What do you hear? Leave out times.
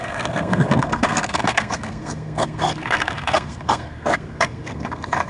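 Skateboard wheels rolling over rough asphalt, with many sharp clacks and knocks of the board hitting the ground.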